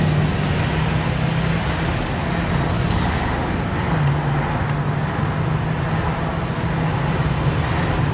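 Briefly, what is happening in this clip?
Ferrari F12 Berlinetta's 6.3-litre V12 running at low revs in slow traffic.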